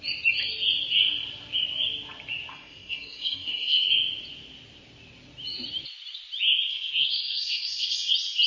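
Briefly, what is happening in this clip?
Caged lovebirds chattering.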